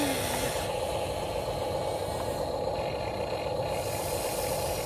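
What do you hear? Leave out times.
Electric motors of a Huina 1593 RC excavator whining as its boom, arm, bucket and upper body move: a constant hum with about five short, steady-pitched whines that start and stop.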